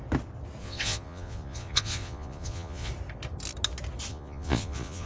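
Socket ratchet clicking in short, irregular runs, with light metal tool clinks, as the water pump bolts on a Toyota 3RZ-FE engine are loosened and backed out.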